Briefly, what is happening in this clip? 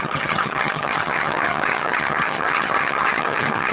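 Audience applauding.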